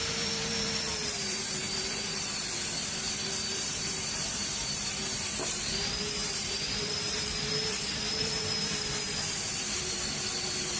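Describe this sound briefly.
A machine runs steadily, giving a loud, even hiss with a faint hum that wavers slightly in pitch.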